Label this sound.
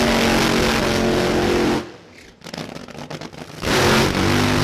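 race car engine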